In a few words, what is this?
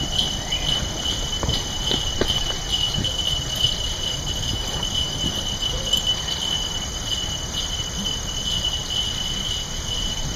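beagle pack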